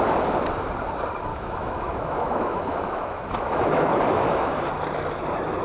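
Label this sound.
sea waves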